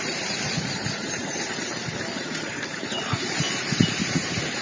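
Hands kneading small red snapper fish into a wet masala paste in a steel plate: faint soft squelches, with a light knock about four seconds in, over a steady outdoor hiss.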